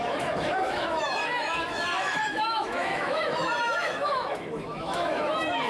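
Spectators' voices: many people talking and calling out over one another in a large hall, a steady crowd chatter.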